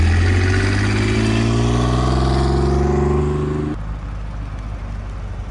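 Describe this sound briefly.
Three cars driving off in turn, each engine revving as it accelerates away, with the sound changing abruptly between them. First a white C7 Corvette's V8 rises in pitch as it pulls off.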